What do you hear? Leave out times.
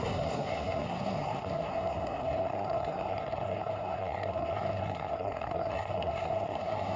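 Steady wind and road rumble from a riding bicycle picked up by its mounted action camera, with a constant even drone and no break or change in pace.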